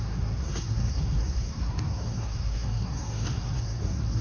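Outdoor ambience: insects calling in repeated short, high-pitched buzzes over a steady low rumble, with a few faint clicks.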